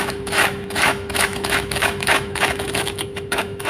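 Crispy battered fried tofu fritters crunching: a quick run of crisp crackles, about two to three a second, that stops just before the end. A faint steady hum runs underneath.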